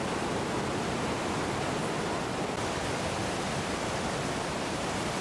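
Whitewater rapids of the Niagara River above the falls rushing, a loud, steady noise of churning water.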